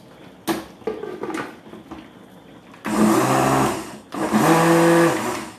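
Arno electric blender run in short pulses to mix baking powder into a batter of eggs, milk, oil and flour: two bursts of about a second each, then two shorter ones near the end. A few light knocks come before the first pulse.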